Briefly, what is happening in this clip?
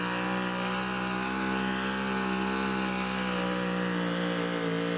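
A square-body Chevrolet pickup's engine runs hard at steady high revs while pulling a weight-transfer sled.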